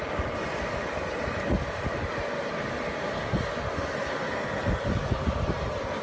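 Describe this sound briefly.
Boiling mud pot steam vent rushing and rumbling steadily.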